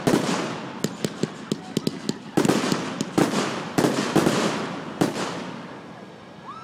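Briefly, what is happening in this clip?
Fireworks display: aerial shells bursting in waves of dense crackling, many sharp pops and bangs in rapid clusters.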